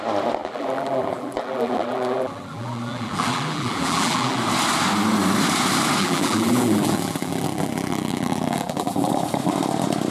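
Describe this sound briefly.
Rally cars at speed on a gravel stage: turbocharged engines revving up and dropping back at each gear change as they pass, with gravel and stones spraying.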